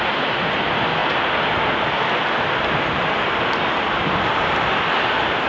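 Jet airliner engine noise: a steady, even roar that cuts in abruptly and holds level.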